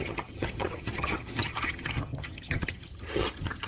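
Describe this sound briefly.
Close-miked eating of red king crab: chewing and biting the crab meat.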